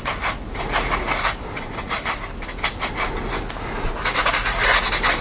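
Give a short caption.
Small flat paintbrush scrubbing paint onto a styrene foam sheet: quick scratchy brush strokes in runs, broken by short pauses.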